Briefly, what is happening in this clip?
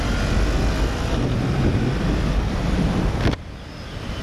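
Motorcycle riding at road speed, heard from a helmet camera: engine drone under heavy wind rush on the microphone.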